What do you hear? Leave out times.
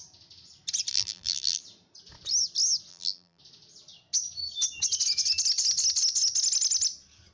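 A caged male sogon sunbird singing loudly and persistently.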